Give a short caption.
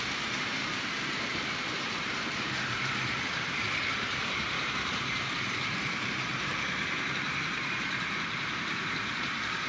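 Several OO gauge model trains running at once.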